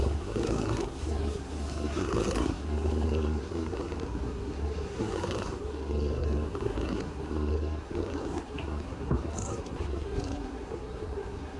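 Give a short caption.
Domestic cat purring steadily while being stroked.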